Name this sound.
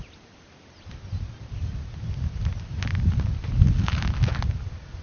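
wind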